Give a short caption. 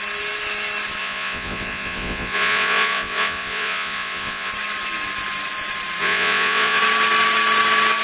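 Electric power tool running at a steady high pitch.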